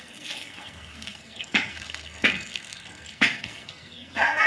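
Water from a garden hose spraying and spattering onto concrete and dry grass, a steady hiss with three sharp clicks in the middle. A voice is heard briefly near the end.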